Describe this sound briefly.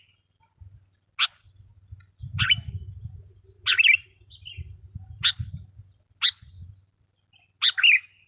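Sooty-headed bulbul calling vigorously.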